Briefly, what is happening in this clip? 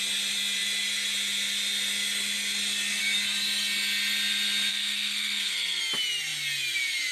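Indesit washing machine's brushed universal motor, its bearings freshly greased, run straight off the mains on the bench.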